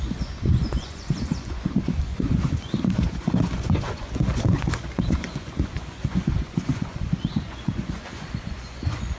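Hoofbeats of a horse cantering on a sand arena: a run of dull thuds that grows loudest as the horse passes close, about three and a half to four and a half seconds in, then fades as it moves away.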